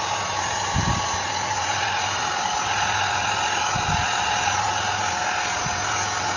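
Small handheld hair dryer running steadily, a motor whine over rushing air, blowing on a circuit board to dry it after washing. A few faint low thumps come through under the airflow.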